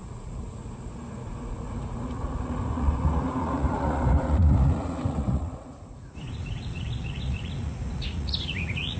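Rad Power electric fat-tire bike passing on a concrete path: a hum and tyre noise build, peak about four seconds in, then fade. After a sudden change, birds chirp in two quick runs of short falling notes.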